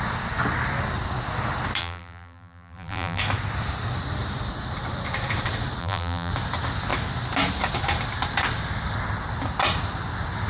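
Breaker bar and socket clicking and knocking on the cylinder head bolts of a Toyota 1ZZ-FE engine as they are turned the extra 90 degrees in angle tightening: three sharp metallic clicks, with a few lighter ticks around the second, over a steady low background noise.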